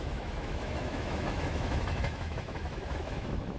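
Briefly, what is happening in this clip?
Soviet VL10U electric locomotive passing at speed at the head of a heavy freight train.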